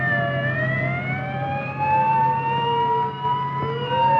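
Fire engine sirens wailing, with two or more slow rising and falling tones overlapping and crossing, over a steady low hum. They cut off suddenly at the very end.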